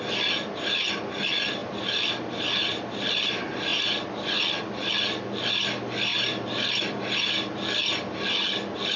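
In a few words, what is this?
file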